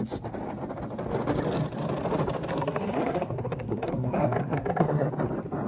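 Pickup truck with a front snowplow driving and pushing snow across a parking lot: a loud, steady rush of engine and blade on snow that comes in suddenly just after the start.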